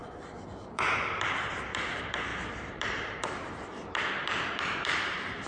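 Chalk writing on a chalkboard: sharp taps of the chalk striking the board, about two a second, with scratchy strokes between them, starting about half a second in.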